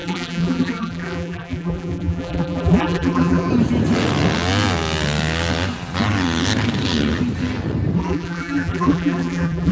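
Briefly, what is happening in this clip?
Motocross bike engines revving hard and changing gear as riders pass through the track section, the engine note rising and falling again and again over several passes.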